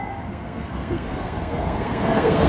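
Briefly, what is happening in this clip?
Long Island Rail Road M7 electric train passing close at speed.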